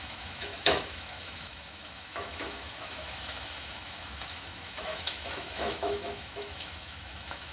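Rice-and-potato tikkis shallow-frying in oil in a pan, the oil sizzling steadily. A spoon clinks sharply against the pan about half a second in, with a few lighter taps later as the tikkis are lifted out.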